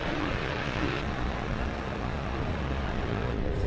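Steady rumble of road traffic, with a faint slowly rising tone coming in shortly before the end.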